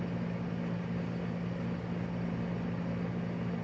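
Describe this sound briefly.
Motorized rotating display turntable running with a steady low hum.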